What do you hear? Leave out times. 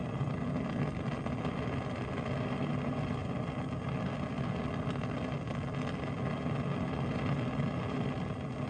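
Lit Bunsen burner flame burning with a steady low rumble.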